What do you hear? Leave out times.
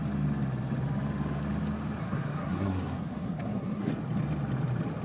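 A classic Mini's engine and road noise heard from inside the cabin while driving.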